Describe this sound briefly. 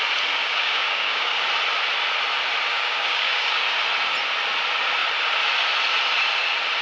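Single-engine Cessna's piston engine and propeller running steadily on final approach, heard from inside the cockpit as a loud, even drone and hiss.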